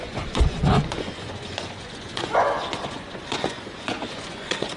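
Sharp taps at a steady pace, about one every 0.6 seconds, with two heavier low thumps about half a second to a second in.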